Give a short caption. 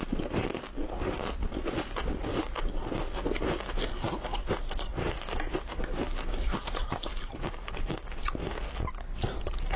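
Close-miked biting and chewing of frozen shaved ice coated in matcha powder: loud, dense, irregular crunching and crackling as the ice is bitten and broken up between the teeth.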